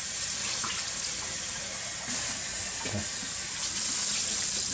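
Kitchen faucet running, with water splashing as a raw whole chicken is rinsed under it. The flow stops right at the end.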